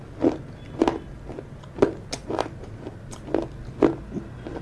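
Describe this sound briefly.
Close-miked crunchy chewing and biting of fried food. Scattered sharp crunches come first.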